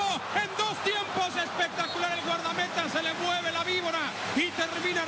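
A man's excited, raised voice giving Spanish-language football commentary on the play, with steady stadium crowd noise beneath.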